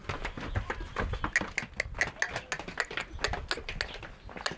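Goat's hooves clicking on a hard floor as it walks: a run of sharp, irregular clicks, several a second.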